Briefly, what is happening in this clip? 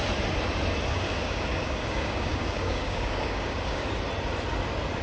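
Intermodal container freight train rolling away over the rails.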